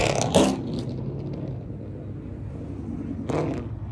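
Car engine running low and steady as a loud acceleration dies away in the first second, with a short burst of noise about three and a half seconds in.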